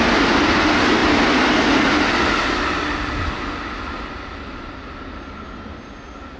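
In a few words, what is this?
passenger train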